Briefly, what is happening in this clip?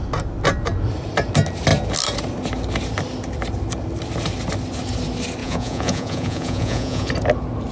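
A screwdriver with a socket extension being handled and turned on the fasteners of a car's lower dash trim: irregular clicks, knocks and light metal clatter against plastic, loudest in a few short clusters.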